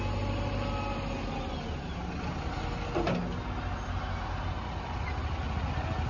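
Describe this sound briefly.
Diesel engine of a Tata tipper truck running steadily as it pulls in and manoeuvres at close range. Four short, sharp air-brake hisses are spread through the passage.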